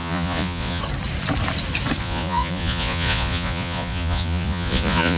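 A troop of long-tailed macaques feeding on the ground: scattered small clicks and crackles from hands and feet in dry leaf litter, with a few brief, faint squeaks.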